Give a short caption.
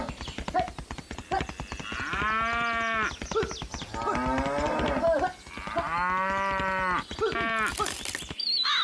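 Cows mooing several times in long, drawn-out calls.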